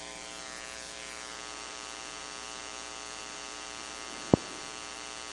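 Steady electrical mains hum and buzz on the sound feed, faint. A single sharp pop about four seconds in, much louder than the hum.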